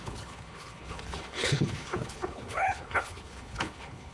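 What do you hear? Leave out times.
Two-week-old Rottweiler puppies squeaking and whimpering while nursing.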